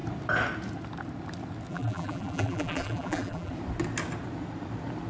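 Metal slotted spoon knocking and clicking against a cooking pot as lidah burung pasta is stirred, with one sharper ringing knock about half a second in and scattered light clicks later, over the steady low sound of soup boiling.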